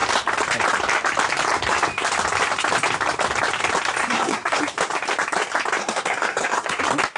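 A small crowd applauding, a dense, irregular patter of hand claps that keeps up throughout.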